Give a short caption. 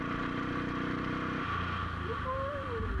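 Single-cylinder four-stroke engine of a 125cc pit bike running while ridden.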